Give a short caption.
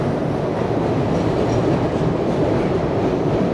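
SEPTA Broad Street Line subway train pulling into the station alongside the platform: steel wheels rumbling and clattering on the rails.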